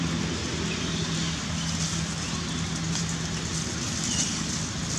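A steady low motor hum over outdoor background noise, fading after about four seconds, with one sharp click near the end.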